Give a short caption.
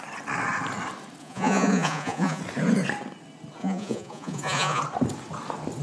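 Two Vizslas play-fighting, growling in short, rough bursts with brief pauses between them.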